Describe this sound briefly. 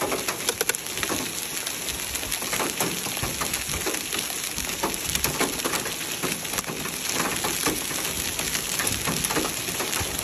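Heavy rain mixed with hail pelting down: a dense, steady hiss with many sharp ticks of stones striking hard surfaces.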